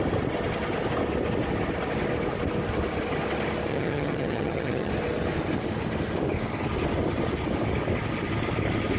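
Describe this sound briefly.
Erme RE2 garlic harvester running steadily while lifting garlic.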